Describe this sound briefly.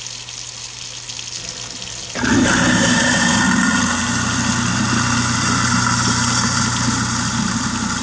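Kitchen sink garbage disposal running with a steady motor hum.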